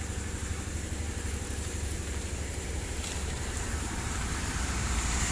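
Diesel engine of a mobile circular sawmill running steadily, a low rapid chugging.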